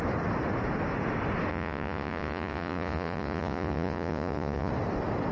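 Ocean surf breaking and washing up the beach, with wind on the microphone: a steady rushing noise.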